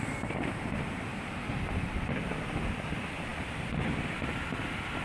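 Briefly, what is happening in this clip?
Distant fireworks bursting: an irregular string of bangs and crackles over a steady background haze.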